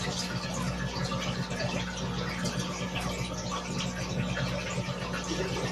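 Aquarium aeration: a stream of air bubbles rising and breaking at the water surface, a steady soft bubbling and trickling over a low hum.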